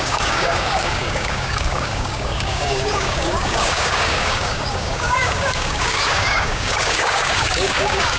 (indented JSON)
{
  "title": "豆腐岬, Su'ao Township - Sound of the waves",
  "date": "2014-07-28 16:31:00",
  "description": "Sound of the waves, At the beach, Tourist, Birdsong sound\nZoom H6 MS+ Rode NT4",
  "latitude": "24.58",
  "longitude": "121.87",
  "altitude": "13",
  "timezone": "Asia/Taipei"
}